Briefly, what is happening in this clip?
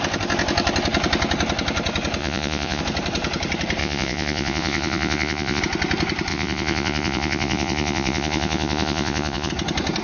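A tractor engine drones steadily while the tractor cultivates a field.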